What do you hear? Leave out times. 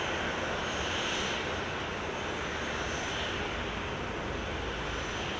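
Boeing 737-800's CFM56-7B turbofan engines running at low power as the airliner taxis past: a steady jet rush with a faint high whine, fading gradually.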